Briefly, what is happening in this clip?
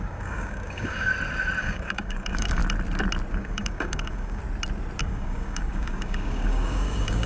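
Road traffic on a busy street heard from a moving bicycle: a steady rumble of cars with engines passing and pulling away, mixed with wind and tyre noise.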